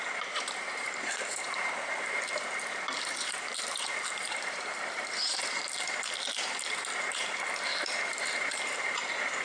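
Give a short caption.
Close-up wet mouth sounds of a person chewing and slurping sauced instant noodles.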